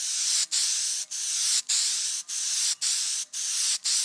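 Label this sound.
spray can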